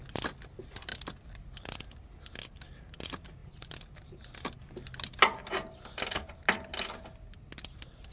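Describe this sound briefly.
Socket ratchet clicking in short runs as a spark plug is worked loose with a 16 mm plug socket on an extension, with metal clinks of the socket and extension.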